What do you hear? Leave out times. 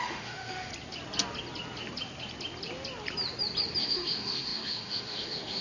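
Small birds chirping in quick repeated series, over water splashing and dripping as a nylon gill net is hauled up by hand from shallow water.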